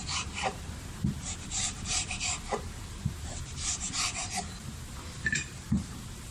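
Kitchen knife drawn through a thin sheet of stiff rolled dough, its blade scraping lightly on the wooden board in short repeated strokes, with a few soft knocks and a couple of sharper knocks near the end.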